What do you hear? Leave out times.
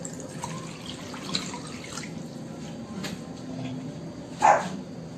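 Pork spare ribs being put into a stainless steel pot of water: scattered splashes and knocks of meat and water against the metal.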